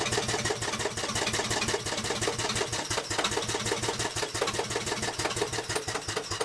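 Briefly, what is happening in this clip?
Bolinder two-stroke single-cylinder hot bulb marine engine running, heard close up as a loud, fast, even beat.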